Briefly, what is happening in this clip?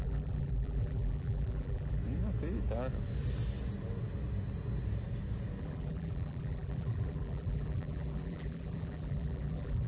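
Steady low rumble inside the cabin of an Airbus A321 airliner taxiing with its engines running, with a constant low hum under it.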